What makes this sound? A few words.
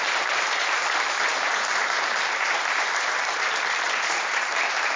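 applause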